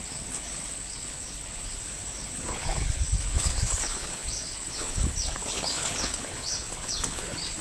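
Footsteps rustling through leaf litter in forest undergrowth, loudest about three and five seconds in. Over them runs a series of short, high, falling chirps, about three a second, and a steady high insect whine.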